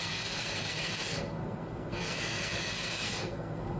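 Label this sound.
vape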